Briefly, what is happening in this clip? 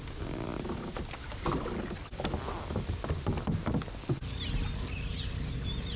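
A flock of birds calling over the water, many short high chirps overlapping, over a steady low rumble.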